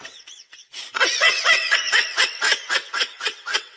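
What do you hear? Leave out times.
High-pitched giggling laughter.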